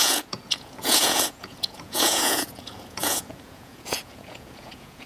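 A person slurping Guizhou rice noodles from a bowl: four loud slurps in the first three and a half seconds, then quieter chewing.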